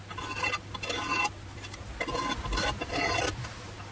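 Steel scriber scratching along the edge of a plastic template on 10 mm steel flat bar coated with Dykem layout fluid, in several short scraping strokes.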